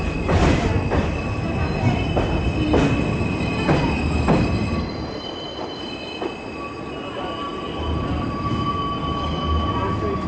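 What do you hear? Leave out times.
Elevated subway train running through the Crescent Street curve, its wheels squealing in steady high tones over quick clacks of the wheels across the rail joints.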